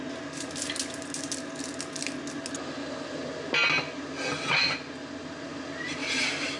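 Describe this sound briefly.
Kitchen work over a steady low hum: a few sharp clinks of pot and utensils and two louder knocks.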